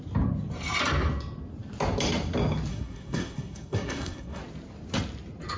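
Steel tools clanking and scraping against a bench vise holding a red-hot tong blank as the smith grips it for a twist. A string of irregular knocks and short scrapes; the loudest and longest scrape comes about half a second in.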